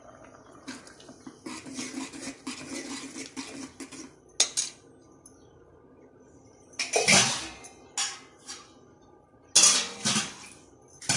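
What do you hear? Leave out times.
Steel ladle stirring a thick coconut-and-vegetable mixture in an aluminium pressure-cooker pot, clinking and scraping against the metal sides in irregular bursts.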